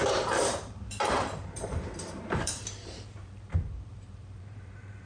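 Knocks and clatters of things being handled and set down on a kitchen counter. The loudest come at the start and about a second in, then a smaller knock and a dull thump, over a faint steady low hum.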